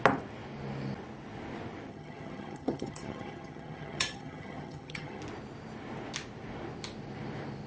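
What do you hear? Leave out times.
Half a dozen sharp clicks and knocks from small hard objects being handled and set down.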